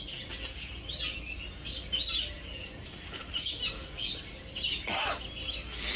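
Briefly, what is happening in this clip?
Birds chirping and twittering in quick, short high notes throughout.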